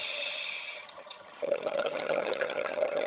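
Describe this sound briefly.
A scuba diver breathing through a regulator underwater, four slow breaths. Each inhale is a hiss of air through the demand valve, and each exhale is a gurgling rush of bubbles.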